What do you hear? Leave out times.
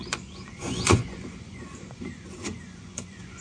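Plastic sewer-outlet cap on a motorhome's sewer valve being twisted off by hand: a few sharp clicks and knocks.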